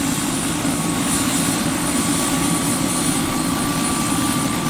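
Bell 206 JetRanger helicopter running on the ground with its rotor turning: rapid rotor chop over the steady whine of its turboshaft engine, the whine creeping slightly up in pitch.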